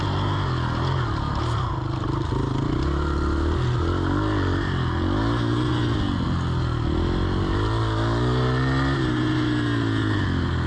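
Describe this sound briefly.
Yamaha TT-R125's single-cylinder four-stroke engine ridden hard, its pitch rising and falling again and again as the throttle is opened and closed.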